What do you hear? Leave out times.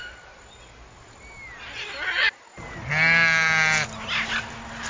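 A series of separate animal calls.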